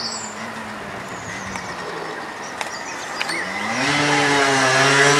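A motor vehicle's engine running. It rises in pitch a little past halfway through, then holds a steady, louder tone. Two faint clicks come just before the rise.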